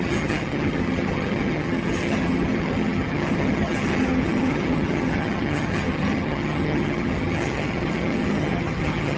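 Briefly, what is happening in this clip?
Tram running, heard from inside the passenger saloon.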